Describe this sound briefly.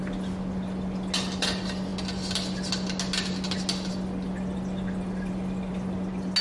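Espresso-making handling sounds over a steady low hum.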